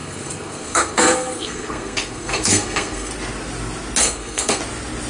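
A handful of sharp clinks and knocks of steel kitchenware being handled and set down on the counter, about six spread through the few seconds, the loudest a little over two and a half seconds in.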